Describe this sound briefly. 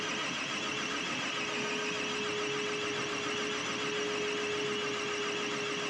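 A machine running steadily with a high whine.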